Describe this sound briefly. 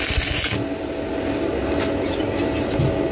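Stick electrode arc welding.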